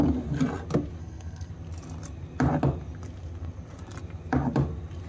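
A spoon stirring coffee in an aluminium pot, knocking against the pot's sides in short sharp clicks, mostly in pairs about every two seconds, over a steady low hum.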